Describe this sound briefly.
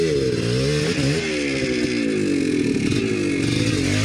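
Dirt bike engine revved up and down over and over, its rear wheel spinning in loose dirt as the bike struggles to climb out of a steep, rooty hole.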